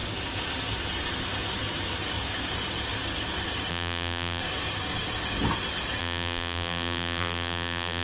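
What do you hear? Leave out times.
Toilet cistern refilling after a flush: a steady hiss of water running in.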